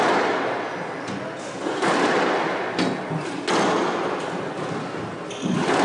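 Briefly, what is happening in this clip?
A squash rally.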